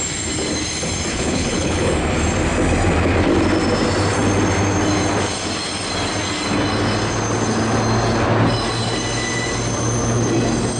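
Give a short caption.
A DD55 diesel locomotive hauling an unpowered JR East 203 series electric commuter train slowly around a sharp curve. The locomotive's engine gives a low drone as it approaches and passes. After it.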